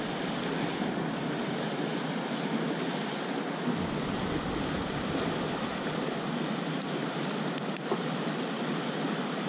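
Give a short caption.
Campfire burning: a steady rush with a few sharp pops. Wind rumbles on the microphone at times.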